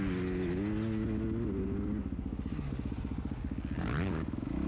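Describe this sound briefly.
Yamaha motocross bike engine being ridden hard on a dirt track, heard close up from the rider's helmet camera.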